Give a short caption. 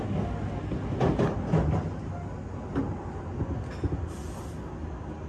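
Tobu Urban Park Line local train running, heard from inside the carriage: a steady rumble of wheels on rail.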